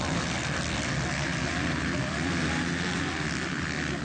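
A pack of motocross bikes racing off the start: many dirt-bike engines revving hard together, loud and steady.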